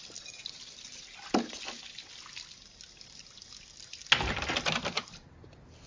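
Water running into a kitchen sink as dishes are washed, a soft hiss with a sharp knock about a second in. About three and a half seconds in, a louder burst of dense clattering and splashing lasts about a second, then fades.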